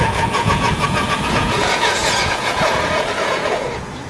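Tamiya CC01 radio-controlled crawler's electric motor and gears whining as it drives over gravel, the pitch rising and falling with the throttle. The sound drops away about four seconds in.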